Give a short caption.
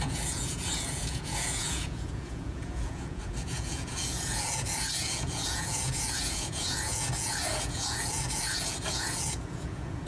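Knife steel (154CM) scraping back and forth across the hard, soaked 1000-grit side of a combination waterstone, in runs of strokes with short pauses between them and a few light clicks. These are light back-and-forth passes to clean off the burr after sharpening.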